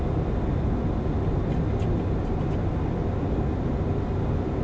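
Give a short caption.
Steady rush of airflow and engine noise on the flight deck of a Boeing 737-800 on approach.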